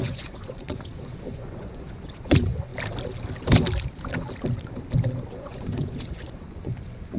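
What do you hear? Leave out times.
Small waves slapping and sloshing against the plastic hull of a sit-on-top kayak in irregular low thumps, with wind on the microphone and a few sharp knocks on the hull.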